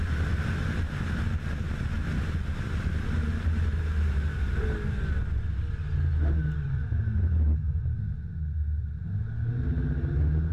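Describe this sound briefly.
Ferrari 458 Speciale's naturally aspirated V8 running under way.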